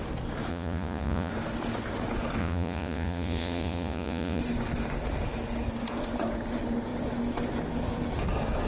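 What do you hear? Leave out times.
Canyon mountain bike ridden along a dirt singletrack, heard through a GoPro: wind buffeting the microphone, tyres rolling and the bike rattling over bumps, with scattered knocks.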